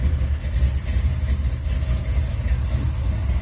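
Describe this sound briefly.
Dodge Dakota race truck's engine idling loudly, a deep, choppy exhaust note that holds steady throughout.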